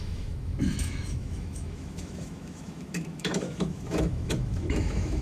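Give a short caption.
Wrench and metal hardware clicking and clinking on the transfer case shifter linkage and bracket as it is fastened by hand.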